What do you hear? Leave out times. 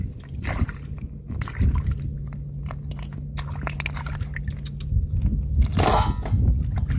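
Hands splashing and sloshing in shallow muddy water while picking out snails, with irregular small clicks and a few sharper knocks as snails are dropped into a metal basin. A steady low hum runs underneath.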